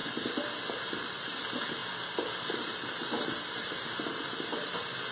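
Fingerling potatoes browning in hot olive oil with shallots and herbs, sizzling steadily, with scattered small clicks and pops.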